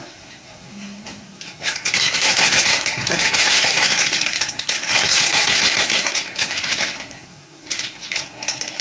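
A sachet of powdered whipped-cream mix crinkling and rustling as it is shaken and tapped out into a bowl of milk, then folded up empty. The crinkling is densest in the middle stretch and fades near the end.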